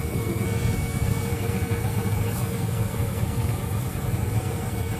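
A Pro Pump electric trunk-popping actuator runs with a thin, steady whine as it slowly swings a slab car's trunk lid open. The whine stops just before the end, over a continuous low rumble.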